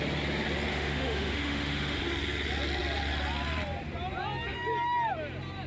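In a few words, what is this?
tractor engine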